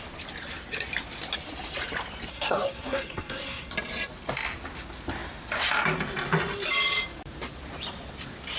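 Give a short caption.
Dishes and cutlery clinking.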